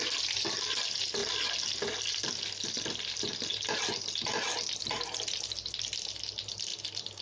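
Tempering seeds and dal frying in hot oil in a steel pan, a dense sizzle with many small crackles and pops that slowly eases off.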